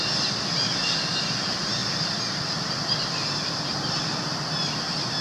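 Forest ambience: a steady high-pitched hiss, with scattered short bird chirps and a low background rumble.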